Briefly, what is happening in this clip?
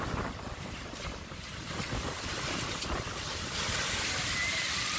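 Heavy storm surf breaking and washing over jetty rocks, with wind buffeting the microphone.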